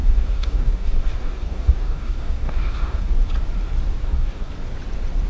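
An outrigger canoe being paddled: paddle strokes and water washing along the hull over a steady low rumble, with a few faint knocks spread through.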